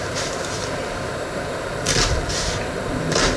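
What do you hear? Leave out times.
Small kitchen knife cutting through a peeled onion held in the hand over a wooden cutting board: a series of unevenly spaced crisp cuts and knocks.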